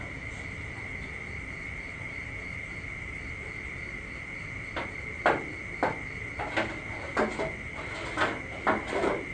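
About halfway through, a run of about ten irregular sharp knocks and taps sounds over a steady high chirr of night insects, likely crickets.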